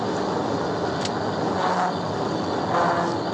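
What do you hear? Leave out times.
Steady road and wind noise from inside a Dodge police cruiser running at about 115–125 mph.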